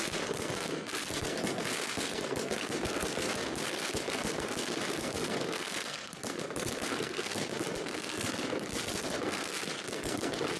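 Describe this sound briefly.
A 100-shot Jorge Nemezis category 3 (F3) firework battery firing: a rapid, almost unbroken stream of loud shots and bursts, with two short lulls.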